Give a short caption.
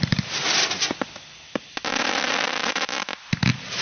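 Brothers Pyrotechnics Spin Devil, a 42-shot 500-gram fireworks cake, firing in volleys.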